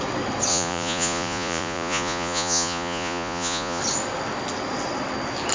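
Kittens eating dry kibble from a plate: irregular small crunches and clicks, about one every half second to a second, over a steady background hiss.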